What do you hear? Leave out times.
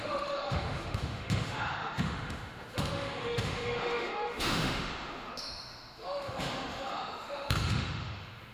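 Basketballs bouncing on a hardwood gym floor, a run of repeated thuds, with people talking in the background.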